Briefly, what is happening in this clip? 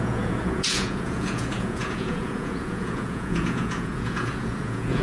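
Great tit pecking at the wooden bird feeder.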